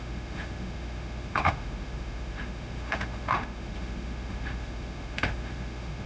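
Plastic rice paddle scooping cooked rice and knocking against a plastic container, giving a few sharp clicks. The loudest click comes about three and a half seconds in.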